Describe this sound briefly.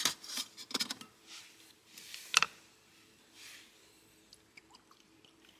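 Stainless-steel food containers clinking and knocking as they are set out on a perforated metal camp table, with the snap and rub of their lids being opened.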